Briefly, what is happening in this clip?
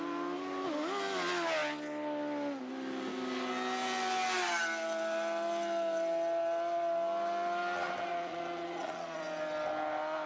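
Motorcycle engines revving hard as several riders pass one after another.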